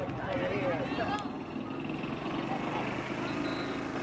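A small engine runs steadily, with voices calling over it in the first second and a half.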